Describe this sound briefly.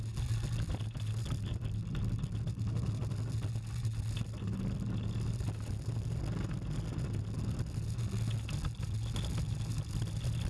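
Rocky Mountain Construction hybrid roller coaster train heard from its rear car.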